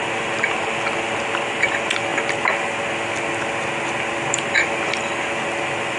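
Close-up eating sounds of lomi noodle soup: a few short wet clicks and squishes from spoon and mouth, grouped around one and a half to two and a half seconds in and again about four and a half seconds in, over a steady background hiss.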